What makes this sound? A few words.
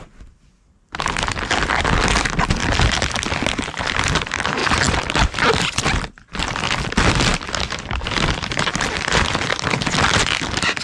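packaging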